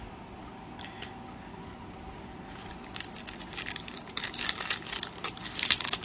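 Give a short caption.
Foil wrapper of a Donruss Optic football card pack crinkling and being torn open.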